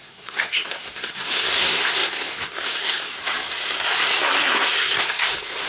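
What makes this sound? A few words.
plastic wrap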